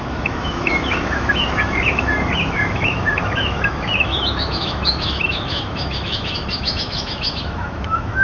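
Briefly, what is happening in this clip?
White-rumped shama singing: a long, varied run of clear whistled phrases, with notes sliding up and down.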